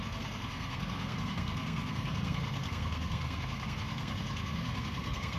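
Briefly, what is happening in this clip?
Steady rumble of road traffic and engines running.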